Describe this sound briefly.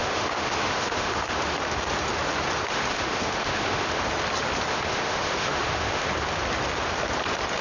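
Steady heavy rain falling, with a few sharper ticks scattered through it.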